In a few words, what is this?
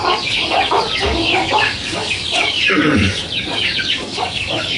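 chicken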